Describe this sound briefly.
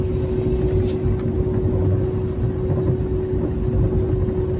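Airliner's jet engines heard from inside the cabin over the wing, a steady rumble with a steady mid-pitched hum, as the plane rolls along the ground before takeoff.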